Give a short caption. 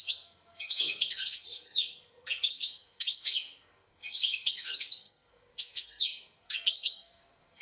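Caged finches, European goldfinches kept with canaries, singing.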